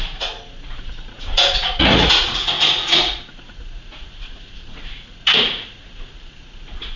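Objects being handled and set down, with footsteps on a wooden floor: scattered knocks and rustling, and a single sharp knock near the end as something is put down on a wooden desk.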